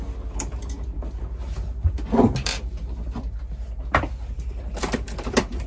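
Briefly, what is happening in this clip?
Scattered clicks, taps and knocks of a screwdriver and small metal parts against a marine air-conditioning unit as its mounting screws are taken out, over a steady low hum.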